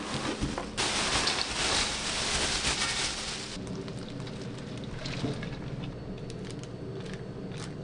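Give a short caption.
Kitchen prep sounds over a steady low hum: scattered clatter and knocks of handling.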